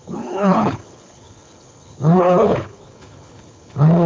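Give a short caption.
Male African lion roaring.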